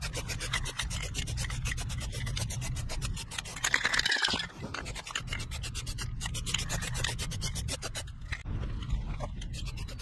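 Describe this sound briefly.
Aerosol spray can of Rust-Oleum filler primer hissing as it is sprayed, with two louder surges of hiss, over a steady low rumble.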